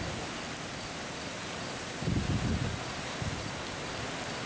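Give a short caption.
Heavy wind-driven rain and strong storm wind: a dense, steady rush of rain.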